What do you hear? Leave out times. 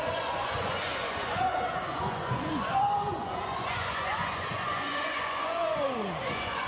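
Basketball being dribbled on a gym's hardwood floor during a youth game, under a steady din of spectators' voices and shouts echoing in the hall.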